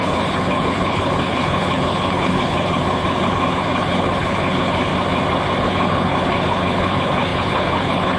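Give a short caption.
Alsthom AHK diesel locomotive idling steadily at the head of a tank-wagon train, its engine holding an even note.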